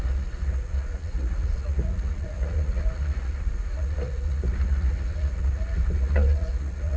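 Wind buffeting the microphone on the deck of a small sailboat under sail, a steady low rumble, with a few faint knocks from the boat, the clearest about six seconds in.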